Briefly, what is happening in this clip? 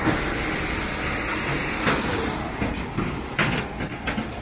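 Steady hiss and rumble of airport apron noise from aircraft and ground equipment, with a few brief clicks or knocks.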